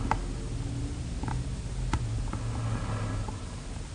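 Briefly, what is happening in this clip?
Long fingernails tapping on a plastic snorkel tube and its mouthpiece: scattered sharp clicks.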